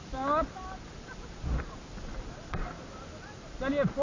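Short snatches of people's voices calling out on a raft drifting on calm river water, with one sharp knock about three-quarters of the way through.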